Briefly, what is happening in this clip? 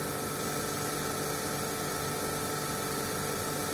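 2000 Toyota Tacoma engine running steadily above idle.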